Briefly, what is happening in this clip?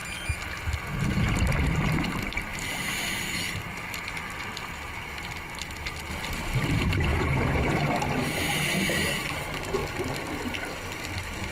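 Scuba diver breathing through a regulator heard underwater.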